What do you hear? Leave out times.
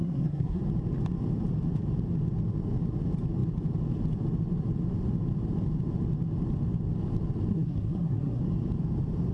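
Steady low drone inside the cabin of a Boeing 777-300ER in climb: its GE90-115B turbofans and the air rushing past the fuselage.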